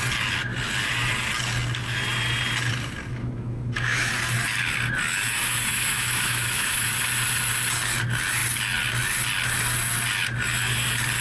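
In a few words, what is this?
toy truck motor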